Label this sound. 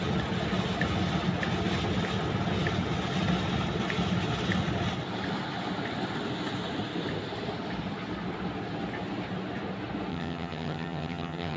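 rice mill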